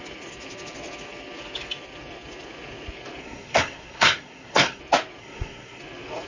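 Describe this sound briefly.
Small metal parts of a Bosch diesel injector clicking against a stainless steel workbench as it is taken apart by hand.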